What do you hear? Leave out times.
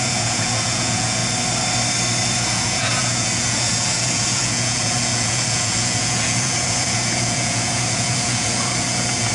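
Vitronics GP-103 conveyor furnace running with its heated zones open: a steady hiss with a low hum from the machine, broken by a few faint clicks.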